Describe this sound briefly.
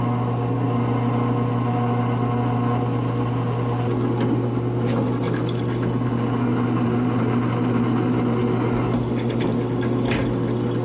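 Drill press motor running steadily while its bit bores through a solid steel rod held in a drill press vise.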